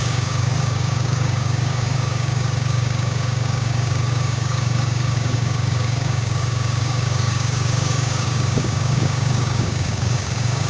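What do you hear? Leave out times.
A motorcycle engine running steadily while riding, with a continuous hiss of tyres through shallow floodwater.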